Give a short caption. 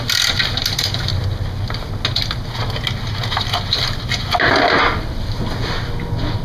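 Ratcheting wrench and metal hand tools working the alternator's mounting bolts on an engine: irregular clicks, clinks and short ratcheting rasps.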